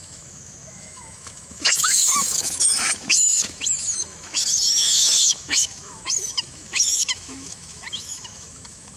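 A young long-tailed macaque screaming: a run of shrill, harsh screams starting about one and a half seconds in and going on for some five seconds, one of them about a second long.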